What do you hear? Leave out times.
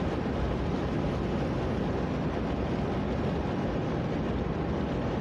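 Steady road and engine noise inside a moving car. Over it come three short, shrill whistle blasts from a candy whistle.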